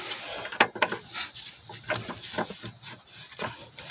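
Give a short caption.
Scattered metallic clicks and taps of a wrench and socket being fitted onto and worked on the top nut of a sway bar link.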